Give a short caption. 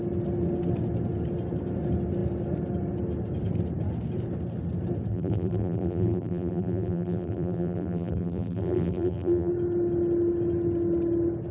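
Inside a MAZ 103.562 city bus on the move.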